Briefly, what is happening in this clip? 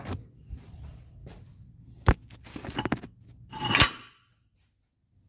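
Handling noise as the camera phone is picked up and repositioned.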